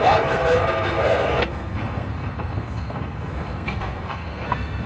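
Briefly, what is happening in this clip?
Freight cars rolling across a steel truss bridge, a steady low rumble.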